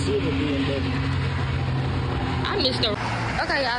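A car engine idling with a steady low hum, with voices talking indistinctly over it. The hum drops away near the end.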